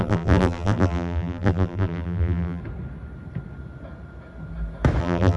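Aerial firework shells bursting in a rapid volley of sharp bangs for about two seconds, then a rumbling lull, then another cluster of bangs near the end.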